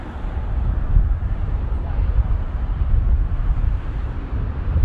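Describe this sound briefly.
Peppercorn A1 class three-cylinder 4-6-2 steam locomotive 60163 Tornado approaching under steam with a passenger train, heard through heavy wind rumble on the microphone.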